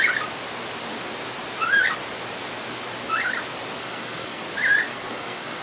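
Budgerigar giving four short chirps, about one every second and a half, each a quick squeaky call that bends upward in pitch.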